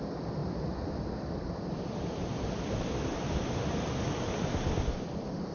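Swollen mountain stream rushing steadily, an even hiss of fast water running high after rain. The hiss grows brighter from about two seconds in and eases off around five.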